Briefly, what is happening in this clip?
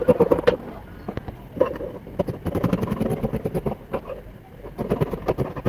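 Scissors cutting through layered African print fabric on a table, in several runs of quick snipping with short pauses between them.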